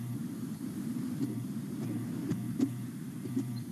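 Steady low rumble of background noise on an open video-call microphone, with a few faint clicks.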